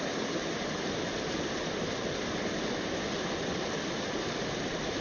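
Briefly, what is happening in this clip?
Steady rushing of a swollen mountain stream, its water running high.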